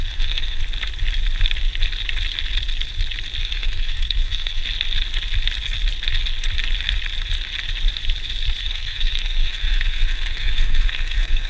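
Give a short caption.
GT Outpost Trail mountain bike rolling along a gravel forest track: a steady crackling tyre noise over a low rumble, with scattered small clicks and rattles.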